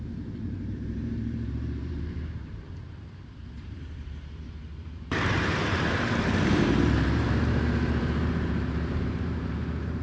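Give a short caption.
Toyota LandCruiser 79's V8 turbo-diesel driving on a dirt track, with the engine and the tyres on gravel.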